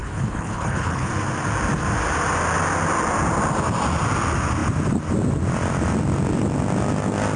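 A car passing close by on the road, its tyre and engine noise swelling to a peak about three to four seconds in and then drawing away, over a steady low rumble.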